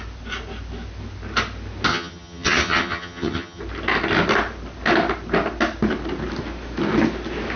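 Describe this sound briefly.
Irregular clicks, taps and clatter of stiff plastic costume panels being handled and bolted together, with small bolts and nuts fitted and turned with pliers, broken by a few longer spells of rustling plastic.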